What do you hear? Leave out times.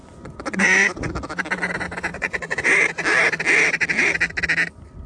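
Hunters' hand-blown duck calls giving strings of quacks and rapid chattering feed calls, loud and close, in runs with short breaks, calling to a flock of ducks circling overhead.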